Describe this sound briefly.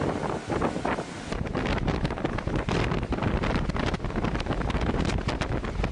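Wind buffeting the built-in microphone of a Sony Action Cam HDR-AS30V on a ship's open deck: a dense steady rush of air.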